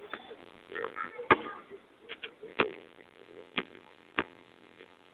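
A basketball bouncing on a hard surface and coming to rest: four knocks, each quicker after the last and fainter.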